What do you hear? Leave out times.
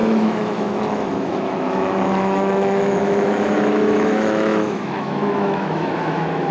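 Several racing semi-truck tractors running hard under throttle in a pack. Their engine notes rise and fall in pitch as the trucks pass and pull away.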